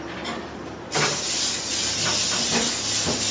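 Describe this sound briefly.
Aerosol cooking spray hissing onto a metal baking tin in two sprays.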